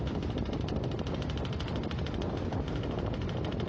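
Boat engine running steadily with a fast, even pulse, heard from on board.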